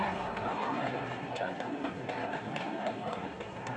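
Several voices calling out and shouting over one another across an open sports field, with no single clear speaker.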